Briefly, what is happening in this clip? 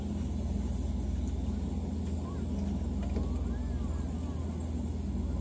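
Food frying in a wok as it is stirred with a spatula: faint sizzling over a steady low hum.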